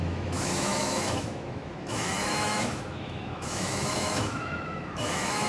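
Robot Baker automatic baking machine running, with four evenly spaced bursts of mechanical whirring, each just under a second long and about a second and a half apart.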